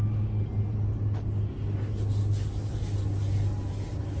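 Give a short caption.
A steady low hum.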